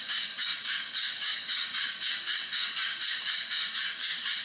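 Model BR 18 steam locomotive's sound decoder playing rhythmic steam chuffs, about four to five a second, in time with the smoke unit puffing from the chimney as the locomotive runs in place on a roller stand.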